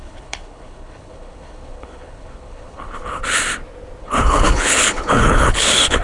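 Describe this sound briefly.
Rustling and scraping close to the microphone.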